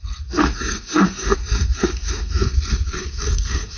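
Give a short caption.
Bow drill in use.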